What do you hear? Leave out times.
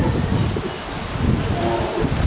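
Steller sea lion calls.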